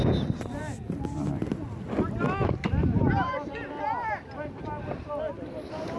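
Several voices shouting and calling across an open playing field during a lacrosse game, too distant or overlapping to make out words. Two low gusts of wind buffet the microphone, one just after the start and one about three seconds in.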